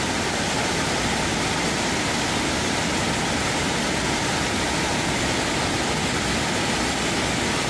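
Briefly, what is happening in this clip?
Flood-swollen mountain stream rushing over boulders in a steady wash of whitewater, running high after heavy rain.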